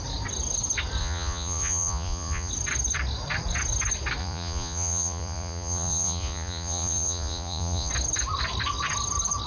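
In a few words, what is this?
insects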